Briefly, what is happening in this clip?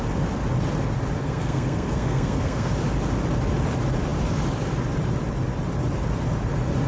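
Steady road and engine noise of a moving car, heard from inside on a smartphone.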